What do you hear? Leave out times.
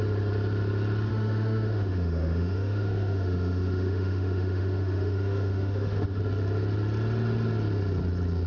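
Cat 627 scraper's diesel engine running loud and steady as the machine drives.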